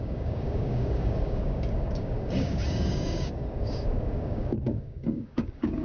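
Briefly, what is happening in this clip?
Suburban RV furnace blower running with a steady rush.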